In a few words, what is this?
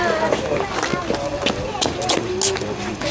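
firework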